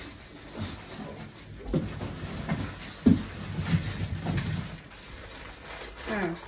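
Indistinct talking in a small room, clearest in the last couple of seconds, with a sharp knock a little over three seconds in and a few softer thumps before it.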